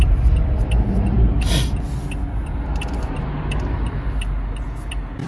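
Car cabin sound as the car slows to a stop: low road and engine rumble fading and dropping away about five and a half seconds in. A light ticking about three times a second, likely the turn indicator as it turns right, with a brief whoosh about two seconds in.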